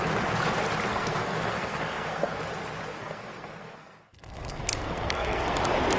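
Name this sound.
stream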